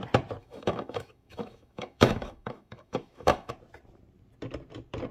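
Hard plastic Talon Fighter toy parts clicking and knocking against each other and the wooden tabletop as pieces are handled and pushed onto the base, in irregular sharp taps that thin out near the end.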